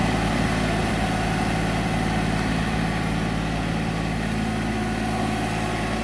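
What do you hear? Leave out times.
Kubota B21 compact tractor-loader-backhoe's three-cylinder diesel engine running steadily as the tractor drives along.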